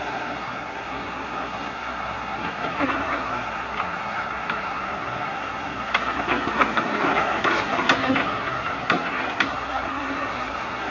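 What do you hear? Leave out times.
Kobelco hydraulic excavator's diesel engine running under load as the machine swings and travels.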